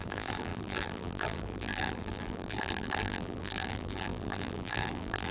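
Metal spatula scraping and tapping against a stainless steel skillet while scrambled eggs and diced potatoes are stirred, giving irregular light clicks and scrapes.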